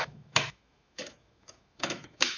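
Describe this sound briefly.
Small magnetic balls snapping and clicking together as slabs of them are pressed into place on a model, a run of sharp separate clicks.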